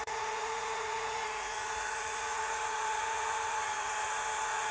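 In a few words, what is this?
rotary tool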